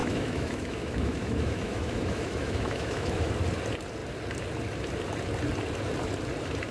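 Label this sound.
rain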